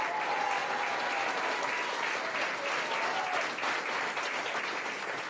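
Audience applauding, a dense steady clatter of clapping, with a few held cheering voices over it in the first half.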